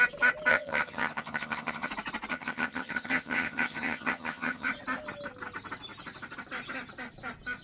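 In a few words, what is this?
duckling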